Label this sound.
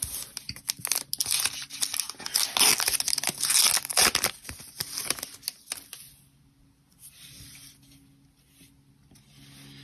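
card pack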